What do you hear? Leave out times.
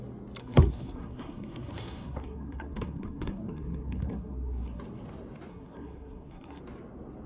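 Handling of a plastic jar of starch and a drink bottle: a run of small clicks and taps.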